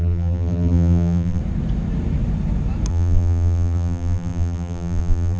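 Nissan GT-R's twin-turbo V6 running at low speed, heard as a steady low rumble inside the cabin, with the engine note rising briefly about half a second in.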